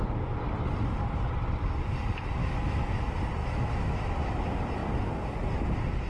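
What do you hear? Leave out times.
Steady wind rush on a bike-mounted camera's microphone, with tyre and road noise, while riding a road bike at speed.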